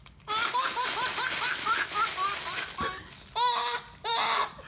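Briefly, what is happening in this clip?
Baby laughing hard.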